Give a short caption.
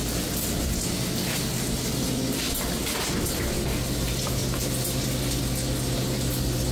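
A three-week-old kitten mewing faintly over a steady low hum, with a few light knocks.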